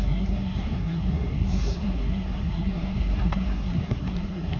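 Pan of soy sauce, balsamic vinegar, honey and melting butter heating toward a simmer: faint pops and ticks and a brief hiss about a second in, over a steady low rumble.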